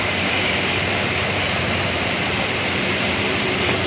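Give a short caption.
A steady, even hiss with a faint low hum underneath, unchanging throughout.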